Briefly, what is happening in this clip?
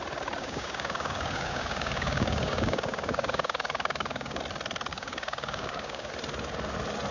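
Helicopter flying low overhead.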